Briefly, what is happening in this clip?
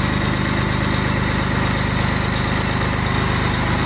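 Scania 113H truck's straight-six diesel engine idling steadily, with a low, even rumble.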